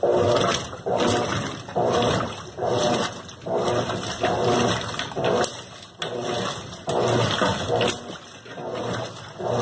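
Colormaq LCA11 top-loading washing machine agitating a load in water. The agitator swings back and forth about once a second, and each stroke brings water sloshing and a pitched mechanical whine from the drive. The technician says the machine has a faulty, noisy transmission.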